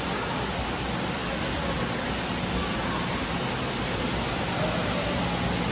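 Heavy rain pouring down in a steady hiss, cutting off suddenly near the end.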